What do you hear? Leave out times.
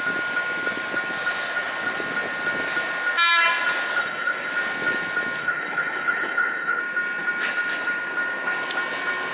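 A Metrotranvía Mendoza light rail car, an ex-San Diego Siemens-Duewag U2, runs up to and past a level crossing.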